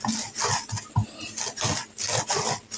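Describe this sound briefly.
Hands kneading a soft rice-flour dough in a stainless steel plate.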